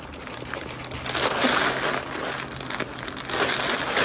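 Clear plastic packaging wrapped around a folded hooded blanket crinkling as it is handled, quieter at first and louder from about a second in.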